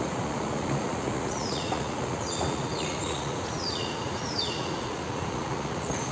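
A bird calling a series of about five short, high notes, each falling in pitch, spaced under a second apart, over a steady hiss of forest background.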